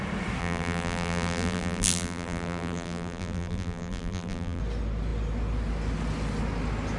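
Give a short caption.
Highway traffic: cars and trucks passing one after another.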